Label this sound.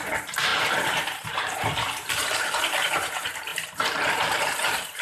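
running water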